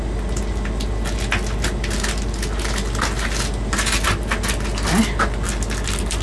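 Foil-faced bubble insulation (Reflectix) crinkling and crackling in scattered small clicks as a sheet is pressed and tucked into a window track.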